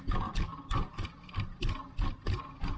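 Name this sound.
footsteps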